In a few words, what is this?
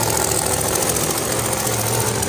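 car engine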